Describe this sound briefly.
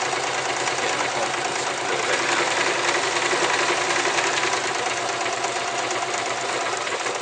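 Electric domestic sewing machine running steadily, its needle stitching a straight seam through hammock fabric at a slow, even speed.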